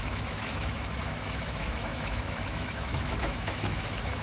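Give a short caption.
Pork adobo simmering in an open pan on a gas stove: steady bubbling over a low rumble.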